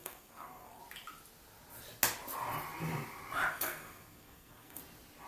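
Two sharp clicks, the first and louder about two seconds in, the second about three and a half seconds in, over a man's quiet talk in a small room.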